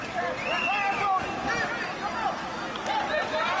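Scattered distant voices calling out and chattering across an open football field, over a steady background murmur; no voice is close.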